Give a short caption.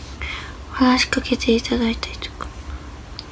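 A young woman's voice speaking softly in two short phrases.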